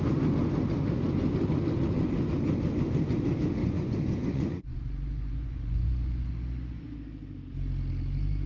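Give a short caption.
Ursus 1014 tractor's diesel engine running steadily as it pulls a round baler through hay.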